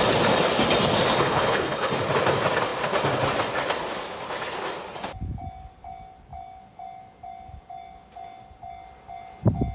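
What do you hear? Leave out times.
The Shiokaze limited express, a five-car electric train in Anpanman livery, passes by.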